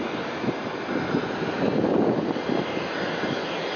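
Jet airliner engines: a steady rush of engine noise that swells louder for about a second, one and a half seconds in.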